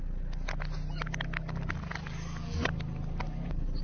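Plastic bottles of coloured jelly cracking and popping under a slowly rolling car tyre over a car engine's low steady hum: a quick series of sharp cracks for about three seconds, the loudest near the end.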